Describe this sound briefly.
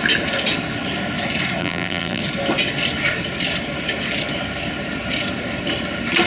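Ratchet chain binder being cranked by hand, a steady run of ratcheting clicks as the tie-down chain on the tram's transport trailer is worked loose for unloading.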